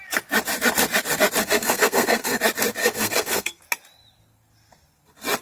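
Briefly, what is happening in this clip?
Silky Pocket Boy folding saw cutting through a thin pine pallet board, fast back-and-forth strokes in several runs with short pauses between.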